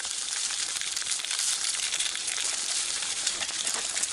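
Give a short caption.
Dragon GTRV2 electric scooter riding a rough dirt trail: a steady crunching, rattling noise of the tyres and frame over dirt and loose stones, with the motor's whine wavering in pitch as the speed changes.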